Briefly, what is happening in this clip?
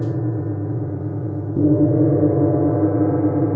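A 24-inch Paiste Symphonic gong ringing with many overlapping low tones that fade slowly.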